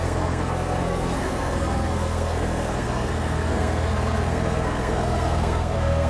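Wheat thresher running steadily as wheat sheaves are fed into it: a constant low machine drone, with a higher steady whine joining in about halfway.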